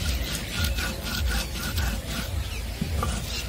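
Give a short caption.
A stone muller (batta) rubbing and scraping back and forth over a flat grinding stone (sil) in repeated strokes, crushing whole dried red chillies.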